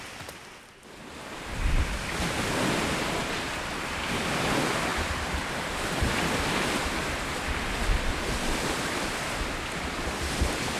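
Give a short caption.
Waves washing onto a pebbly lakeshore with wind gusting over the microphone.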